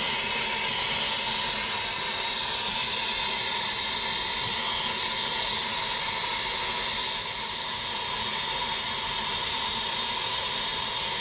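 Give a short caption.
Handheld brazing torch burning with a steady hiss while it heats a copper pipe coupling for brazing.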